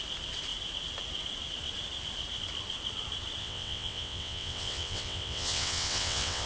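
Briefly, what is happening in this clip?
Forest insects trilling in a steady high-pitched drone.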